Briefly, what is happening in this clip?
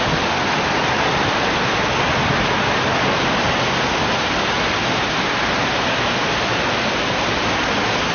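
Steady rain on an umbrella held overhead, mixed with the hiss of traffic on a wet road.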